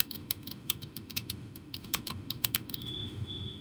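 Computer keyboard keys clicking in a quick, uneven run as a short phrase is typed, stopping a little before three seconds in.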